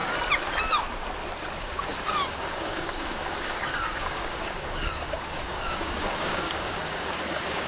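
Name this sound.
bird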